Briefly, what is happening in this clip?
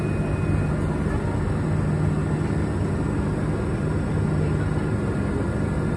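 Stationary Class 377 Electrostar electric multiple unit humming steadily at the platform, with a strong low steady tone under an even background noise.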